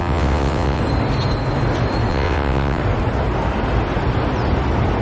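Steady outdoor traffic ambience: a low rumble under an even hiss.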